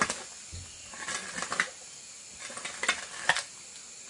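Irregular clattering and rustling as things are picked up and handled, in three short bursts: one at the start, one a little over a second in, and one about three seconds in.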